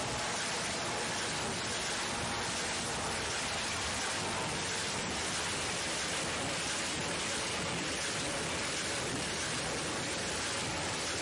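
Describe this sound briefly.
Loud, steady hiss of noise like static, unchanging in level, spread evenly from low to high pitches.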